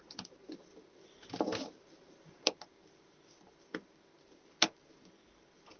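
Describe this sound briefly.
Small magnetic balls snapping onto one another as they are placed.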